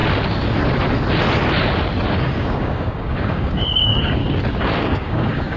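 Wind rushing over the camera microphone as a downhill mountain bike runs at speed over dirt and rocks, with tyre roar and the bike rattling. A short high squeal about three and a half seconds in.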